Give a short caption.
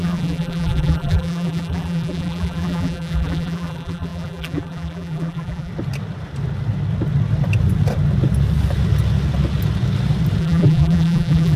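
A car driving on a wet road in rain: a steady low road rumble under an even rain hiss, with a few faint raindrop ticks.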